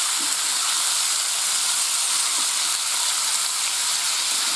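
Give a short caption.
Sliced bitter gourd sizzling as it stir-fries in a pot of hot oil, with a steady hiss.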